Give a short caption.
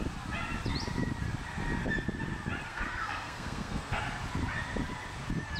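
Roosters crowing and other domestic fowl calling, with a few quick high bird chirps, over a low rumble.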